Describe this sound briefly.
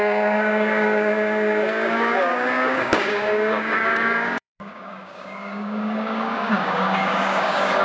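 Rally car engines at high revs.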